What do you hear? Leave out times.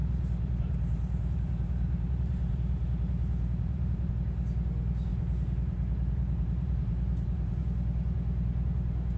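MCI Classic city bus's diesel engine and drivetrain running with a steady low drone, heard from inside the passenger cabin while the bus is moving, with a few faint clicks and rattles.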